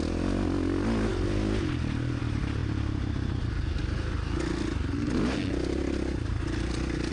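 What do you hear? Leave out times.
KTM SX-F four-stroke single-cylinder motocross engine being ridden hard.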